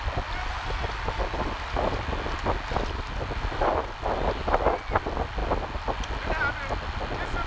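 Steady low wind rumble buffeting the microphone, with indistinct voices coming and going over it.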